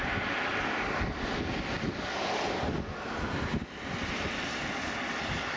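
Distant Piper PA-31T Cheyenne II twin turboprop flying on approach, a steady engine and propeller drone, with wind gusting on the microphone.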